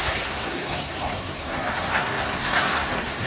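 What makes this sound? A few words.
water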